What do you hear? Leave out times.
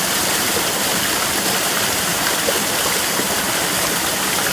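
Mountain creek water rushing steadily over boulders and down a small rocky cascade.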